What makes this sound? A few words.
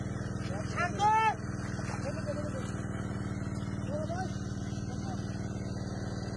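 engine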